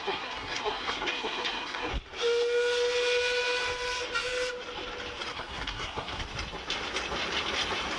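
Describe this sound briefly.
Andrew Barclay 0-4-0 saddle-tank steam locomotive approaching and passing under steam with its coaches, exhaust chuffing continuously.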